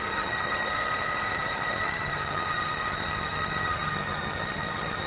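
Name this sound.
motorcycle engine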